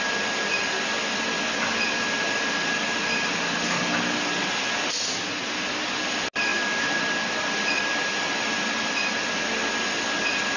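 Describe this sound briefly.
Induction brazing machine running with a steady high whine over constant machine noise while it heats diamond segments to braze them onto a saw blade core.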